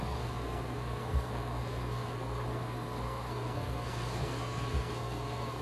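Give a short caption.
Motor-driven sound sculpture running.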